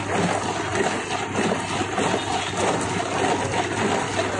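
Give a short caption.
Liquid running and splashing steadily over a constant low hum.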